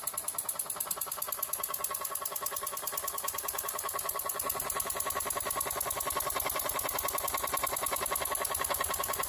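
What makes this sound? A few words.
toy steam engine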